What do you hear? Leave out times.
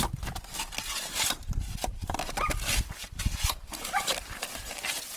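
Spade digging into gravel and stony soil around the base of a post: repeated scrapes and sharp hits of metal on grit and stone.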